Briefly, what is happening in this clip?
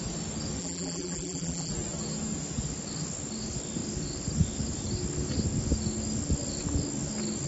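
Chorus of crickets and other singing insects, a steady high-pitched trill with rapid even pulsing, over a faint low hum.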